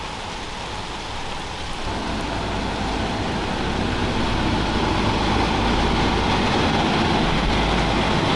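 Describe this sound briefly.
Steady rain.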